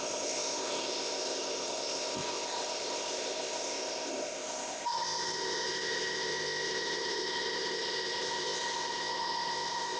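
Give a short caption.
Handheld electric vacuum running steadily with a motor whine over a hiss of moving air while it sucks dust off a laptop's heatsink and motherboard.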